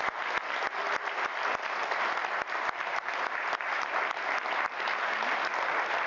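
Audience applauding: dense, sustained clapping from a roomful of people.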